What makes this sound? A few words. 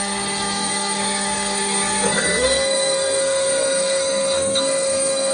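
CNC router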